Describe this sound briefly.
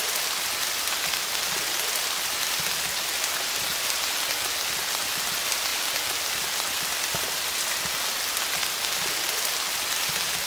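Steady rain falling on a surface: an even, bright hiss of many small drops with fine ticks of individual drops, unchanging throughout, with no thunder.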